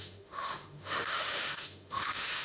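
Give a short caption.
Bare hands squeezing and mixing a moist mash of grated boiled potato, chopped onion and spices in a bowl: a run of irregular soft squelching strokes.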